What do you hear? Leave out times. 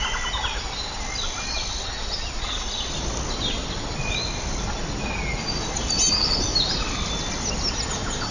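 Several songbirds calling and singing at once: a busy mix of chirps, rapid trills and short whistles.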